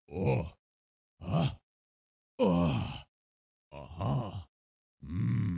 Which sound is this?
Strong Man Surprised
You gave a strong man a sweet little kitten. Finally, he was hungry.
male, deep, man, voice